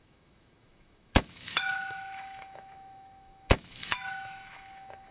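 Two 5.56 mm AR-15 rifle shots a little over two seconds apart, each followed a split second later by the ringing clang of the bullet hitting a steel pipe target downrange, a clear tone that slowly fades.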